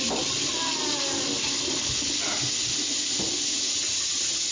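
Steady hiss with a few light clinks of dishes and glasses at a dining table.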